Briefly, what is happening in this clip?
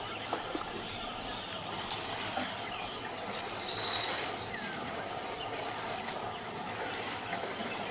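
Rainforest ambience of birds calling and insects.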